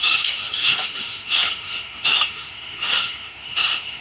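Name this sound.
hoe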